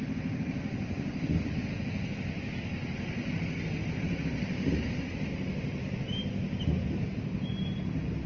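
Steady outdoor rumble of city traffic, with wind buffeting the phone's microphone. A few faint high chirps come near the end.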